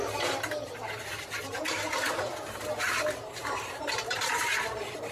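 Several short scrubbing and rubbing strokes as a Holset HX40W turbocharger housing is cleaned by hand and brush in a wet metal basin, with light knocks of the metal part against the pan.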